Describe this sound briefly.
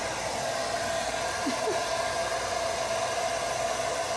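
Handheld hair dryer running steadily while blowing on a wet puppy's fur.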